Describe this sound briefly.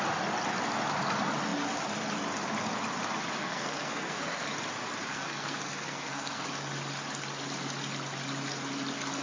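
A small brook running and trickling, a steady rush of water.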